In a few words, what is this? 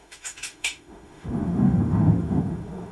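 tool case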